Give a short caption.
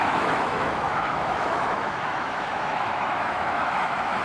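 Motorway traffic.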